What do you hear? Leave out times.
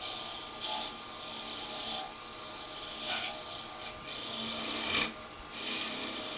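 Small turning tool cutting a thin wooden finial spinning on a wood lathe: a light scraping hiss in short, intermittent passes, as it is taken down a little at a time.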